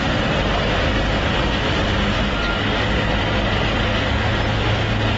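Steady low rumble of street background noise, like nearby traffic, with a low hum that grows stronger about four seconds in.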